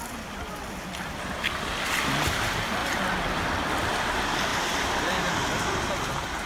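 Small waves washing gently onto a sand and pebble shore, a steady wash of water that grows slightly louder after about two seconds.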